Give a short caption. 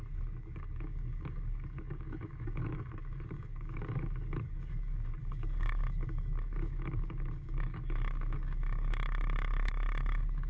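Cockpit noise of a Gulfstream G550 on its takeoff roll: a loud, steady low rumble from its Rolls-Royce BR710 turbofans at takeoff thrust and the wheels on the runway.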